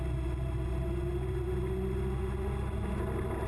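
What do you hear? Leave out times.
MTO Sport gyroplane's engine and pusher propeller running steadily on the ground, heard from close up at the tail.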